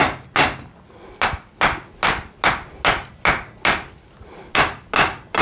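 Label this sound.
hammer on anvil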